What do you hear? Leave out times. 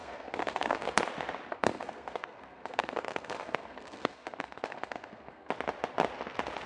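Many fireworks and firecrackers going off at once, bangs and crackles near and far overlapping without a pause.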